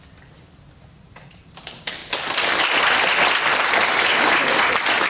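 Audience applauding: a few scattered claps, then full applause from about two seconds in.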